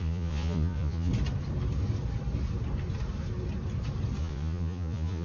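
Low, steady rumble inside the cabin of an E257 series 5500 express electric train as it rolls slowly along the station platform, with a few faint clicks about half a second in.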